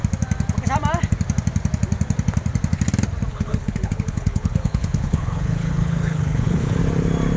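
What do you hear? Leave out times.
Motorcycle engine idling with a steady, rapid low pulse.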